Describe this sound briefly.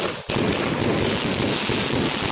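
Fireworks going off: a quick run of sharp bangs as shells burst.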